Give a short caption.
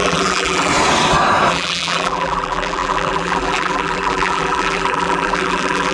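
Wet/dry shop vacuum running with a continuous rush of air as debris is sucked out of a wall cavity.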